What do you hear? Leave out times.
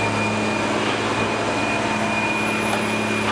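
Diesel engine of a CAT 160M motor grader running steadily, with a thin high whine over it for much of the time.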